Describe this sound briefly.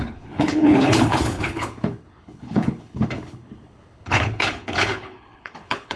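Cookware being handled and moved around in a kitchen cabinet.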